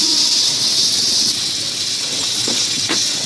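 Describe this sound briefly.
Steady high hiss.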